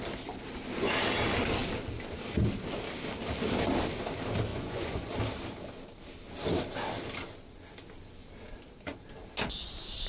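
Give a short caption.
Irregular scuffing, scraping and knocking of boots, hands and a backpack against sandstone as people scramble through a narrow rock passage.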